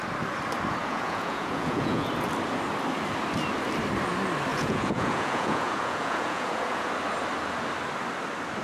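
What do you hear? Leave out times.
Road traffic going by: a steady rush of passing cars that swells and eases slowly.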